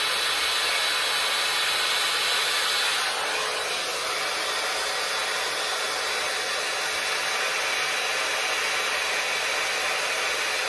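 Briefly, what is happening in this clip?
Babyliss hot-air styling brush blowing steadily.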